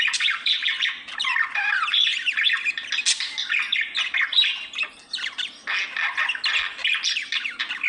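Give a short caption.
Budgerigar warbling and chattering.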